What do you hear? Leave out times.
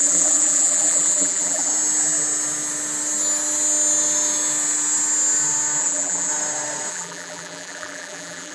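CNC router spindle cutting plywood, a loud high-pitched hiss over a steady whine.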